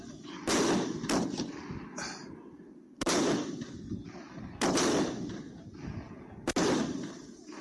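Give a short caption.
A 30 mm, 25-shot Argento Feuerwerk Feronia firework cake firing its shells one after another.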